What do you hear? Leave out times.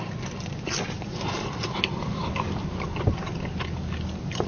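A person biting into and chewing a foil-wrapped burrito, heard as faint chewing with scattered small mouth clicks.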